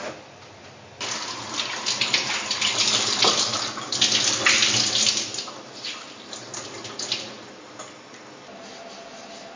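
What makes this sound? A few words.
water tap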